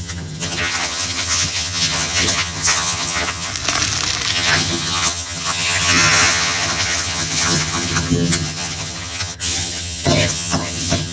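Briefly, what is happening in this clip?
Chopped garlic frying in oil in a frying pan, sizzling steadily.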